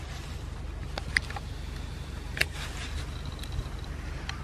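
Small electric motor of a scale RC model running with a steady low hum, with a few scattered sharp clicks.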